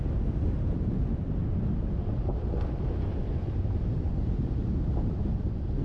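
Steady low rumble of wind buffeting the microphone of a camera on the moving vehicle, with a few faint knocks near the middle.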